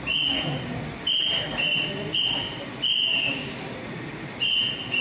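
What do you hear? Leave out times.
A whistle blown in a string of about a dozen short blasts at one high, steady pitch, in an irregular rhythm with brief pauses between groups.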